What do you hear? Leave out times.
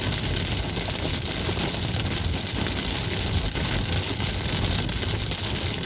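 Heavy rain drumming steadily on a car's windshield and body, heard from inside the moving car, with the car's road noise underneath.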